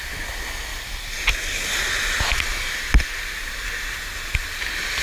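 Small waves washing up the beach with a steady hiss, plus a few sharp clicks and one loud, sudden knock about two and a half seconds in.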